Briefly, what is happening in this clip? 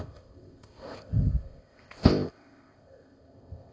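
Red BELLE retro mini fridge being handled: a few clicks and rubbing as its shelf and door are touched.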